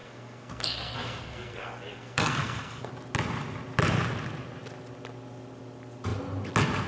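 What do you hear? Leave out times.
A basketball is bounced hard on the hardwood floor of a large gym during a dribbling drill. Several sharp bounces come at uneven intervals, each echoing briefly off the hall.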